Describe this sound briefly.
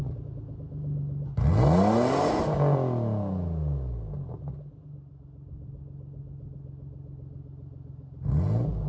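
Isuzu Trooper's 3.5-litre V6 heard at the tailpipe, idling and being revved.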